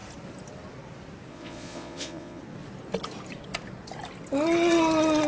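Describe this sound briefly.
Water dripping and trickling in a kitchen sink, with small clicks and taps.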